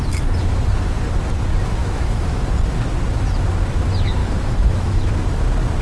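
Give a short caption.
Backyard outdoor ambience: a steady low rumble with a few faint, short, high chirps of small birds scattered through it.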